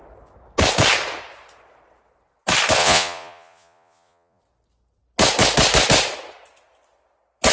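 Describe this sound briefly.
Suppressed AR-15 (stock Geissele Super Duty) firing through an Anechoic 223 titanium suppressor.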